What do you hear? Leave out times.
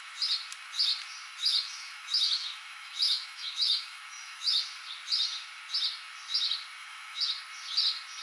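A small songbird chirping over and over.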